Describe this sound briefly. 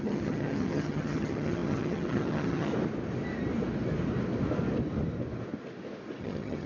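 Tank cars of a CN freight train rolling slowly past through a speed restriction.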